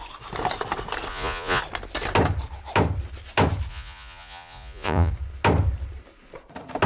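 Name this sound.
hammer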